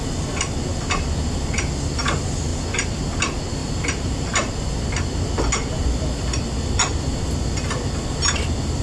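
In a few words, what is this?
hydraulic hand pump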